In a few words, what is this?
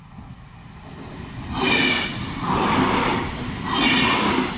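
train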